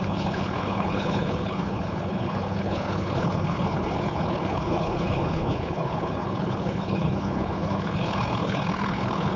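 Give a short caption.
Helicopter running steadily while it works a suspended aerial tree saw along a power-line corridor, a continuous engine-and-rotor sound with several constant tones that swells briefly a few times.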